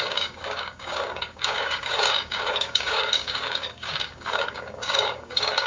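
Almonds, walnuts and shelled pistachios rattling and skittering across a dry non-stick frying pan as a silicone spatula stirs them while they toast without oil. The stirring comes in strokes about twice a second.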